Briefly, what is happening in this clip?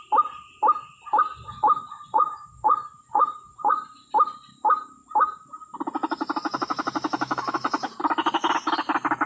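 White-breasted waterhen call used as a decoy lure.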